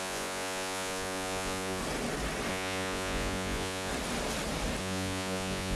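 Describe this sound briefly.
Heavy thunderstorm rain falling steadily: a dense, even hiss with no distinct thunderclaps.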